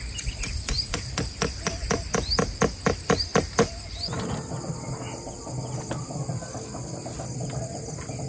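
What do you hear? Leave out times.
A tent stake being struck into hard, dry ground.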